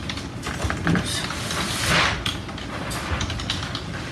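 Computer keyboard typing: quick, irregular key clicks, with a louder brief rustle about halfway through.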